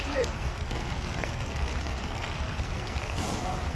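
Outdoor wet-weather background: a steady hiss of light rain with uneven low rumbling from wind on the phone's microphone, and a brief bit of voice right at the start.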